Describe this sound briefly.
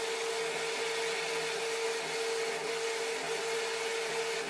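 Electric air blower feeding a coal forge, running with a steady humming whine.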